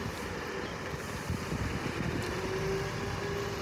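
Scania P450 concrete pump truck's 13-litre straight-six diesel engine running as the truck drives slowly and turns; a steady whine joins about halfway through.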